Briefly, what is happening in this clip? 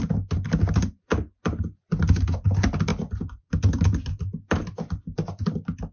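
Fast typing on a computer keyboard.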